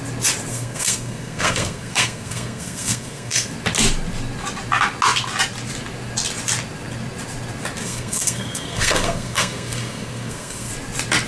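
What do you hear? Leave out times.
Trading cards being handled, faintly: scattered small clicks, slides and rustles.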